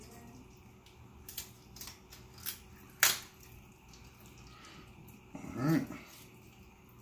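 Kitchen shears cracking through chicken bone while cutting the backbone out of a raw whole chicken: a few sharp snaps, the loudest about two and a half seconds in. A short voice sound about five and a half seconds in.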